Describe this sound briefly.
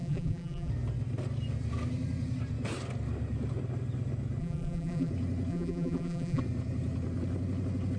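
Rock-crawling buggy's engine running loud and steady under load as the buggy crawls up a rock ledge.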